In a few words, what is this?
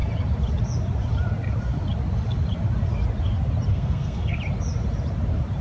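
goose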